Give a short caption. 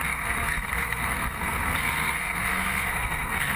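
A few handling knocks on the camera.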